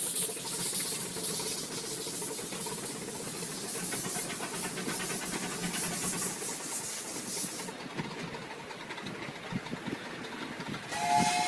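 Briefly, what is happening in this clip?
Ride-on miniature steam locomotive running past with steam hissing steadily.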